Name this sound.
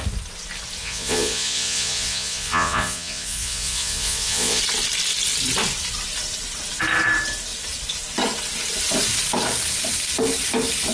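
frying food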